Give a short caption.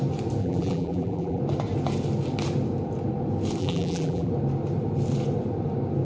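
Dry red onion skins crackling and rustling in short, irregular bursts as they are peeled off with a small knife, over a steady low hum.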